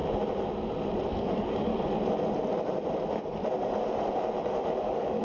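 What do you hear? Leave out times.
Steady, loud rush of wind and tyre noise from an unpowered gravity speed trike running fast downhill on asphalt, the wind buffeting the onboard microphone.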